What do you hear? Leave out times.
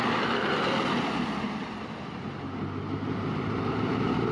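Heavy diesel trucks driving past one after another, each engine growing louder as it approaches and fading as it passes.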